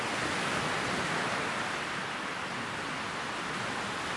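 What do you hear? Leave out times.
Steady rush of water along a motorboat's hull, mixed with wind on the microphone, as the boat runs across choppy water.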